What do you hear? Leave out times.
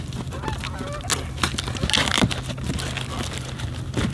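Cardboard and plastic wrapping being handled as a box is unpacked.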